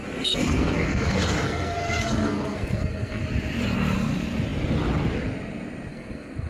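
A road vehicle passing close by and fading away, with a faint engine note that slowly drops in pitch. A short sharp sound comes about half a second in.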